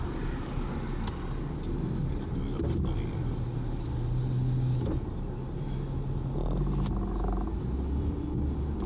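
Vehicle engine running steadily, heard from inside the cab, its low hum shifting in pitch midway, with a couple of sharp knocks about two and a half seconds in.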